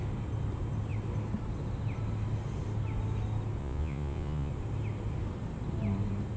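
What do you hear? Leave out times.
Night-time city ambience: a steady low rumble of distant traffic.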